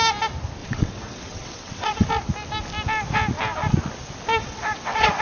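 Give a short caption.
A flock of swans calling, repeated short honking notes in scattered runs throughout.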